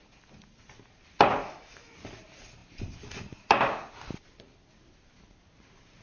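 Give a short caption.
Wooden rolling pin working dough on a wooden board: light taps and rolling.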